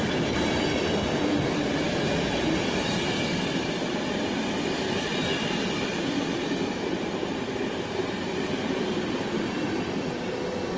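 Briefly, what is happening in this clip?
Locomotive-hauled passenger train rolling past close by on the station track, the wheels rumbling on the rails with thin squealing tones.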